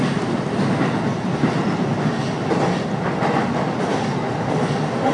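Commuter train running on its rails, heard from inside the passenger car: a steady rumble, with faint clicks of the wheels passing over rail joints every second or so.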